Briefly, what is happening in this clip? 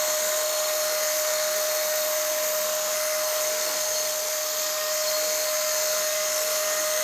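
Electric HVLP paint sprayer running: the turbine blower gives a constant whine over a steady rush of air and spray from the gun.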